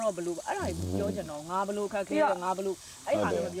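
People talking in Burmese, with a faint steady hiss underneath.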